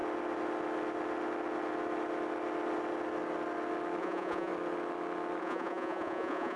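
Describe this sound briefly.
Engine of a small aircraft running steadily at constant throttle in flight, heard close from on board, with a hiss of rushing air over it.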